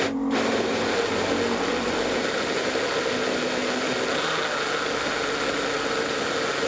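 Electric blender motor running steadily while blending the chili sauce mixture, with a brief dip in its sound right at the start.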